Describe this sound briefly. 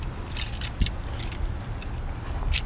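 Wind and handling rumble on a moving camera's microphone.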